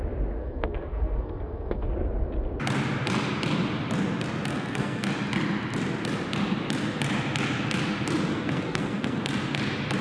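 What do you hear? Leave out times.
Basketball bouncing on a gym floor in a dribbling drill, each bounce echoing in the hall, over a steady low rumble.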